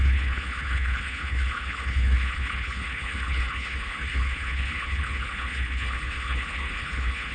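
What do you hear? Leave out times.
Cessna 140 light plane in flight: a steady engine and propeller drone under heavy wind rush buffeting a microphone mounted outside the airframe.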